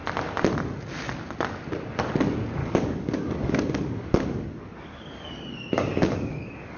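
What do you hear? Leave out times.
Fireworks going off in a dense, unbroken run of overlapping bangs and crackling.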